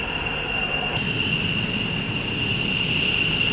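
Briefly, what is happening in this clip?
Aircraft engines running as a military aircraft taxis: a steady high whine over a low rumble, growing gradually louder.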